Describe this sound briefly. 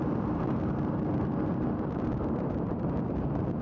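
Yamaha Y15ZR (Sniper 150) motorcycle's single-cylinder four-stroke engine running at speed under a steady rush of wind.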